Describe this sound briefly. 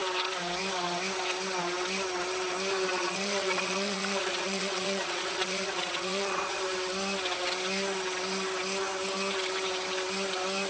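A few brief bursts of a miter saw cutting pallet-wood strips, with silent gaps between them.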